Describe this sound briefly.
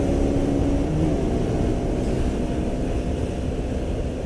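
2017 KTM Duke 125's single-cylinder engine on its stock exhaust, running steadily at cruising speed under a wide rush of wind noise.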